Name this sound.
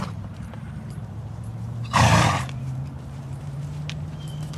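horse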